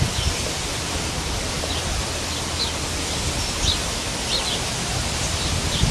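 Outdoor canal-side ambience: a steady rustling hiss with short, faint bird chirps scattered every second or so. A low rumble from wind on the microphone fades out in the first half-second.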